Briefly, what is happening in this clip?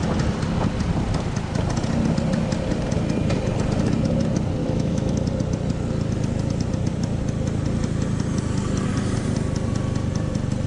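Classic two-stroke Vespa scooter engine running under way, with wind rushing over the microphone.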